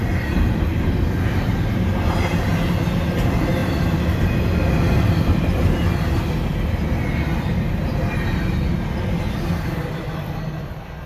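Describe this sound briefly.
Double-stack container well cars of a freight train rolling past close by: steel wheels clacking over the rail joints over a steady rumble, with some faint wheel squeal.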